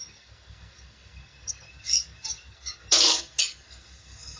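Light metallic clinks of brake parts being handled at a wheel hub while a new brake disc is fitted, with a short, louder burst of scraping noise about three seconds in and a second, smaller one just after.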